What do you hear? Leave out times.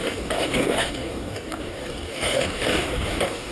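Mountain bike ridden fast down a dirt forest trail, heard from a camera mounted on the bike: a steady low rumble of tyres and wind on the microphone. Two sharp knocks from the bike jolting over bumps.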